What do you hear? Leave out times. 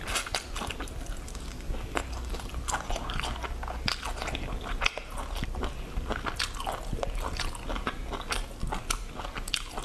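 A person chewing and biting seasoned meat and vegetable skewers, with many small clicks and crunches of mouth sounds throughout.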